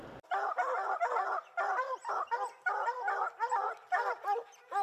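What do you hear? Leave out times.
Pack of bear hounds barking up a tree at a treed bear.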